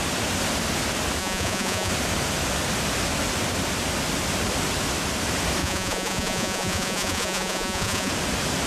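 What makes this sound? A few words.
waterfall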